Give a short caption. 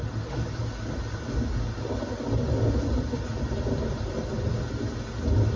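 Steady rainfall, an even hiss of drops.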